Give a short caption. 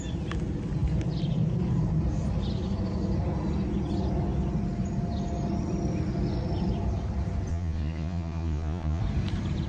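Outdoor rural ambience: a steady low rumble with faint, scattered bird chirps.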